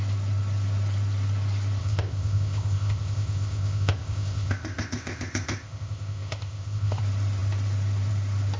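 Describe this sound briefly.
Onions and garlic sizzling in butter in a stainless steel frying pan as cream is stirred in, the spoon scraping the pan.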